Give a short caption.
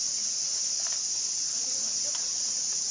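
Steady, dense high-pitched chorus of summer insects.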